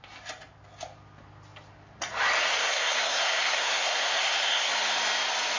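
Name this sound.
pipe threading machine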